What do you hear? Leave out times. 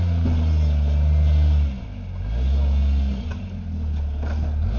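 Rock crawler buggy's engine revving in repeated throttle blips as it crawls over rocks, the pitch rising and falling again and again.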